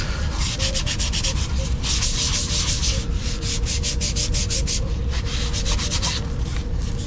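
Hand sanding of a primed plastic prop body with an abrasive pad, in quick back-and-forth rubbing strokes that smooth the primer ahead of painting.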